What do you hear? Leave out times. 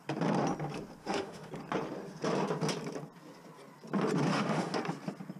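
Stainless steel barbecue parts being handled and taken apart with hand tools: irregular metal knocks and clanks.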